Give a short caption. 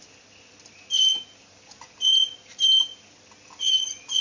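Caged canary singing.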